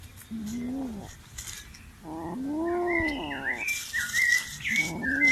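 Domestic cat yowling in three drawn-out calls, each rising and then falling in pitch, the middle one the longest. Small birds chirp in the background near the middle of the clip.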